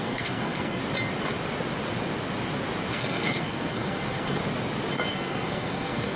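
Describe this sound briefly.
Spent charcoal and ash in a campfire pit being scraped and handled.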